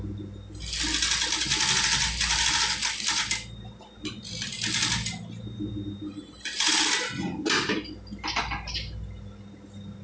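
TYPICAL industrial single-needle lockstitch sewing machine stitching fabric in short runs: one run of about three seconds, then two shorter bursts, a sharp click and a few brief stitches, over a steady low hum.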